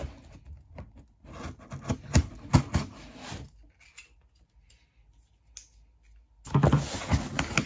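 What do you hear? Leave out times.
A cardboard shipping box being opened and unpacked by hand: rustling, tearing and knocking of cardboard and packing.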